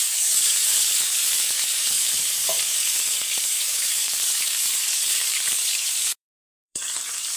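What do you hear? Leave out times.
Chopped onions and vegetables sizzling in hot oil in an iron wok, a steady hiss with small scrapes and clicks as a spatula stirs them.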